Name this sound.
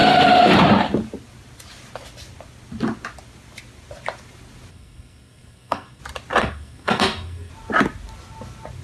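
electric toy motor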